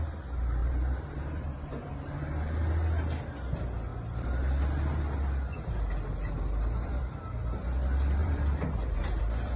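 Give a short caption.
Caterpillar D7R bulldozer's diesel engine running at idle, a steady low rumble, with wind buffeting the microphone in uneven gusts.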